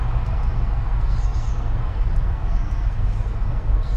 all the mornings of the ... - jul 23 2013 tuesday 08:14